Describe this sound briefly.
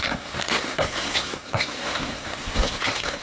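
Bubble wrap being pulled apart and unwrapped by hand, crinkling and rustling irregularly, with tape being peeled off it.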